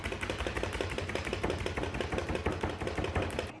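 Hand-operated plunger food chopper pumped rapidly to crush graham crackers: fast, even clattering strokes of the blade and plunger that stop shortly before the end.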